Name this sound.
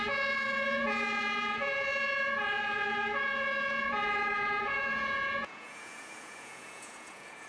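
siren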